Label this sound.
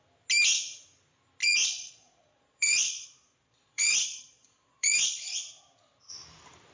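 lovebird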